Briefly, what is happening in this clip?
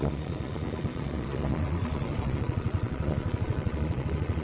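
A vehicle's engine running steadily while on the move along a road, with wind noise on the microphone.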